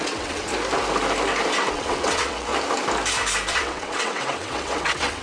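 Charcoal pieces being pulled from a paper bag and dropped into a metal charcoal chimney starter, rustling and clattering against the metal in a run of sharp knocks.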